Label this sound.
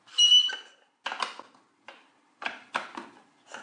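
plastic blocks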